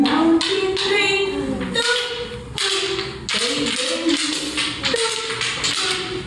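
Repeated sharp taps in a steady beat, as toddlers and their teacher tap small hand-held objects in a rhythm game, with a woman's voice singing over them.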